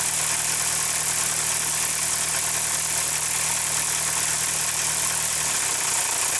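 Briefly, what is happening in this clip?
1977 VW Rabbit four-cylinder engine idling while it warms up from a cold start.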